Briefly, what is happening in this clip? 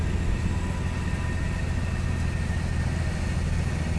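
Motorcycle engine running steadily while riding, a low drone mixed with road and wind noise. Two louder rushes of noise come as other vehicles go by.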